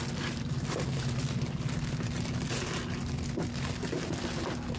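Thin clear plastic bags crinkling and rustling as toy pieces inside them are handled and pulled open, in irregular crackles, over a steady low hum.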